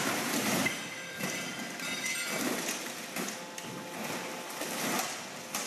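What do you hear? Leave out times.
The hydraulic grab of a material-handling excavator crushing a small boat. The hull cracks and splinters in a series of sudden crunching crashes, over the steady hum of the machine.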